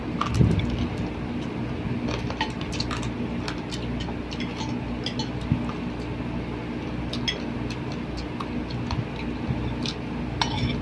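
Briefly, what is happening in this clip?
Spoon and fork clinking and scraping against plates and bowls while eating, in scattered sharp clinks with a couple of duller knocks on the table, over a steady low hum.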